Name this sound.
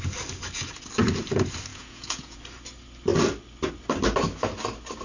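card cases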